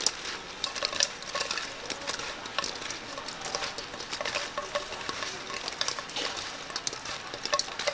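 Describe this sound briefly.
Metal cookware and utensils clattering and scraping, with many quick irregular clinks and knocks.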